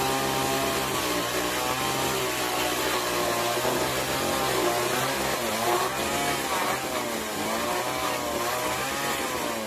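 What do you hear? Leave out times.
Small chainsaw running while cutting into a wooden board. Its pitch sags and recovers as it takes the load.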